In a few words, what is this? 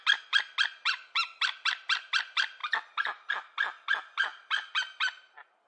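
eagle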